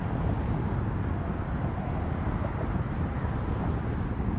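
Twin-engine jet airliner's engines at takeoff thrust, a steady low rumble as it lifts off and climbs away, mixed with wind buffeting the microphone.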